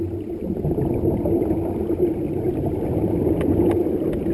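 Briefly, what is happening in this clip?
Muffled underwater rumbling and bubbling from divers' exhaled air, heard through an underwater camera's housing.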